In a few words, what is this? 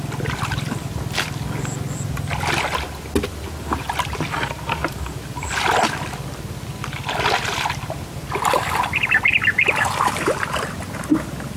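water splashing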